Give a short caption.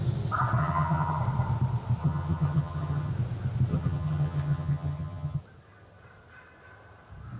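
Wild turkey gobbling.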